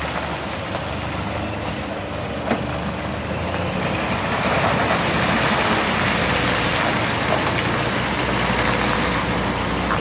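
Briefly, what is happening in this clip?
Scania R480 hooklift truck's straight-six diesel engine running steadily as the truck moves slowly.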